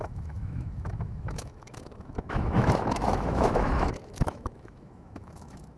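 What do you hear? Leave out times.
Pressure washer running at a steady pitch, its high-pressure spray hissing against a steel trailer frame to rinse off degreaser.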